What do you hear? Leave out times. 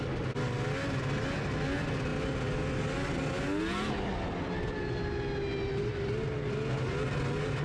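Two-stroke snowmobile engines running under varying throttle, their pitch rising and falling repeatedly over a steady low drone.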